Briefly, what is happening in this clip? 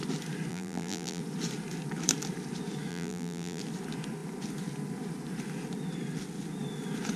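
Footsteps crunching and crackling through dry leaf litter and twigs on a forest trail, irregular.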